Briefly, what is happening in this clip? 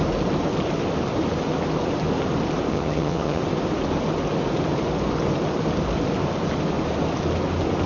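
Steady, even rushing noise with no distinct events, like rain or running water.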